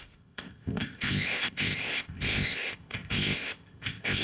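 Cordless drill/driver running in several short bursts on the fastener holding a riding mower's rear wheel to its axle, taking the wheel off.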